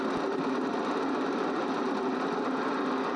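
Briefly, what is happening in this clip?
Narrow-gauge steam locomotive running with a steady rumbling hiss.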